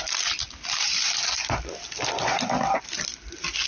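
Crinkled white plastic parcel wrapping crinkling and rustling in irregular bursts as it is handled.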